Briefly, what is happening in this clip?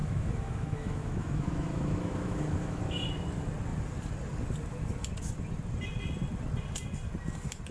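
Steady low background rumble.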